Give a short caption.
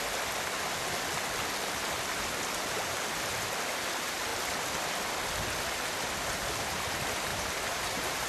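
Stream water flowing steadily, an even rushing noise with no break.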